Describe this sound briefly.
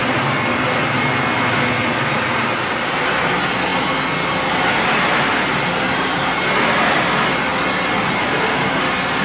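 Toshiba VC-8300 canister vacuum cleaner running steadily: a continuous rush of suction air with a thin, steady high whine from the motor.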